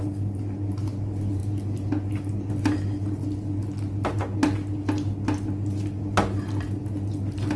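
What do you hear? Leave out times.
Silicone spatula stirring and folding mayonnaise into chopped potato salad in a glass bowl: soft wet squishing and irregular clicks of the spatula against the glass, over a steady low hum.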